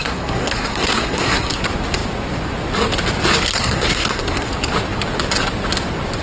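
Plastic snack bag of pork rinds crinkling as a hand rummages in it, with crunching of the rinds, in scattered short crackles.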